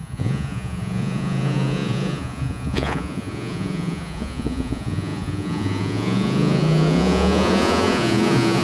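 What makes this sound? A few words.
motorcycle engine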